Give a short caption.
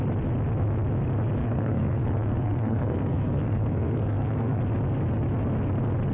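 Legends car's four-cylinder Yamaha motorcycle engine idling, loud and steady throughout, picked up close by the car's own onboard camera.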